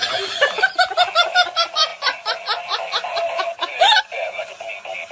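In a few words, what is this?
laughter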